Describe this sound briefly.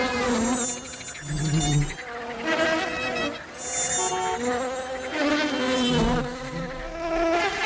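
Flying insects buzzing: several wingbeat hums overlap and come and go, each rising and falling in pitch as it passes.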